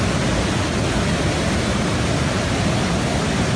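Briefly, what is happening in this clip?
Wachirathan Waterfall in heavy rainy-season flow: loud, steady rushing of white water pouring over rock cascades.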